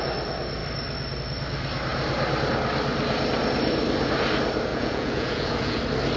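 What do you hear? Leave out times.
A group of BNSF diesel locomotives pulling a container train, their engines running with a steady low drone that grows louder as they approach. A faint high whine comes and goes over it.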